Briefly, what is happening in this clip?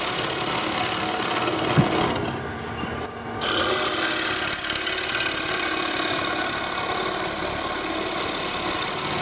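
Bowl gouge taking a hollowing cut inside a wooden bowl spinning on a lathe: a steady hissing, rasping cut as the shavings peel off.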